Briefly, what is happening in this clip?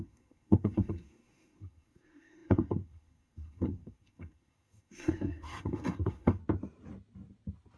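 Socket ratchet clicking in irregular runs of strokes, with metal clinks between them, as the nut on a homemade bolt-and-socket puller is wound down to draw a silent block engine-mount bush out of its casing.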